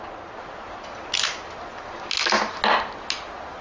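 Close-up handling noises as cotton thread is wound onto an aari needle and glued: a short scrape about a second in, then a quick run of sharp clicks, the loudest just before the three-second mark.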